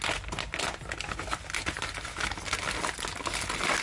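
Clear plastic bag of dried fleece flower root crinkling as it is opened and handled by hand, a run of irregular crackles with the loudest burst just before the end.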